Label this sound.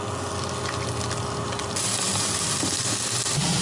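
frying pan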